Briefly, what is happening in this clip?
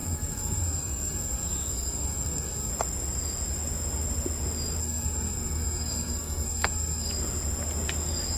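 Insects trilling steadily in two high, unbroken tones, with a low hum underneath.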